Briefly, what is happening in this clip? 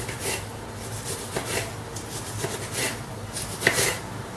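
Kitchen knife cutting and dicing tomatoes on a wooden cutting board.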